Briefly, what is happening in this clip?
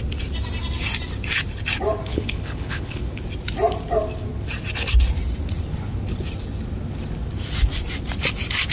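Knife slicing and scraping meat along elk rib bones: a run of faint, irregular scrapes and clicks.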